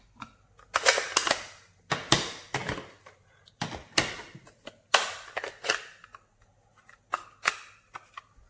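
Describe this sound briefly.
About a dozen sharp, irregular clicks and knocks of hard plastic stamping supplies handled on a tabletop: an acrylic stamp block and snap-shut ink pad cases.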